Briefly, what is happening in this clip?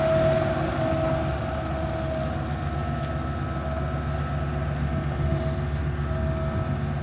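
2017 John Deere 324E skid steer loader's diesel engine running as the machine drives and turns on gravel, with a steady whine over the engine note.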